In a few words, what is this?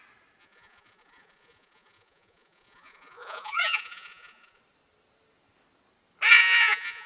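macaw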